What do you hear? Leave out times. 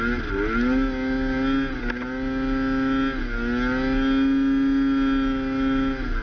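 Snowmobile engine running hard through deep powder.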